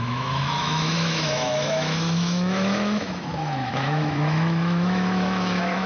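Audi quattro rally car's turbocharged five-cylinder engine pulling hard, the revs climbing for about three seconds, dropping sharply at a lift or gear change, then climbing again.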